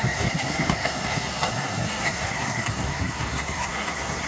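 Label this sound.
bulldozer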